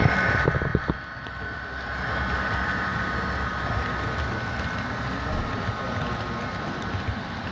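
Model railway autorack cars rolling past on the layout's track: a steady rolling rumble of wheels on rail, with a few sharp clicks about half a second in.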